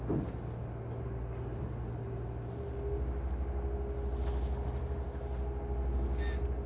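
Twin Volvo Penta IPS500 diesel engines running at low cruising speed, heard as a steady low rumble from inside the helm cabin. The rumble grows a little louder about halfway through.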